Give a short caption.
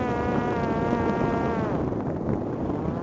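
Parrot Disco fixed-wing drone's electric motor and pusher propeller whining in flight, over wind rush. The pitch rises and falls with the throttle, drops a few times.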